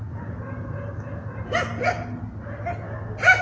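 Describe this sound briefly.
A dog barking off-picture: about twenty short, high barks, some in quick pairs or threes.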